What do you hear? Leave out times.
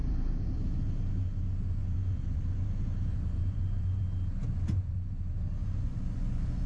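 JCB 4CX backhoe loader's diesel engine running steadily, heard from inside the cab while the backhoe arm works, with a few short clanks along the way.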